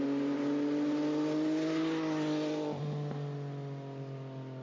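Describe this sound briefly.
MV Agusta Brutale 800 inline-three through a QD aftermarket exhaust riding past.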